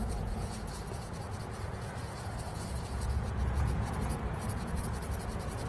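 Fiberglass pen scrubbing back and forth against the metal of a mouse cable's connector to clear corrosion: a rapid, fine scratching, somewhat busier in the middle.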